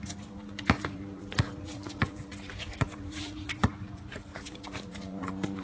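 Basketball dribbled on an outdoor hard court: a sharp bounce about every three-quarters of a second, over a steady low hum.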